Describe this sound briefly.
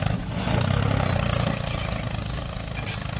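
Tractor engine running steadily, with a few brief dips in level.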